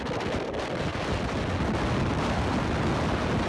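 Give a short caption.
Strong wind blowing across the microphone: a loud, continuous rush of noise with heavy low buffeting.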